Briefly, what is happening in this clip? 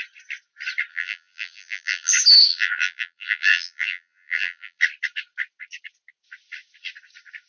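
Mallard ducks giving many short, raspy quacks in quick runs.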